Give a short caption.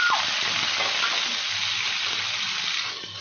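Raw chicken pieces sizzling loudly as they hit hot oil in a wok and are stirred with a spatula.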